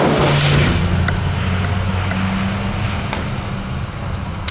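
A single shot from a Ruger Precision Rifle in 6.5 Creedmoor, loud and sharp, echoing and dying away over about a second. A couple of short sharp clicks come near the end.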